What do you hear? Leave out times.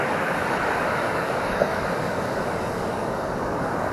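Ocean surf breaking and washing up a sandy beach: a steady, rushing wash that slowly swells and eases as the waves come in.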